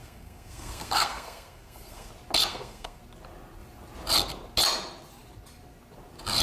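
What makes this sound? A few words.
scraping tool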